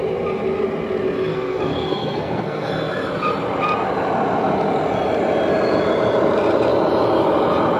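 Sound decoder in a Dapol Class 21 model diesel locomotive playing the engine of a diesel-electric loco through its small EM1 speaker, along with the model's wheels running on the track. The sound is a recording of a German diesel-electric locomotive with the same MAN engine as the Class 21. It grows louder in the second half as the model approaches and passes.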